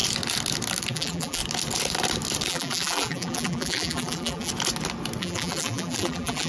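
Foil wrapper of a trading card pack crinkling and tearing as it is ripped open by hand: a dense run of sharp crackles, loudest about two and a half seconds in.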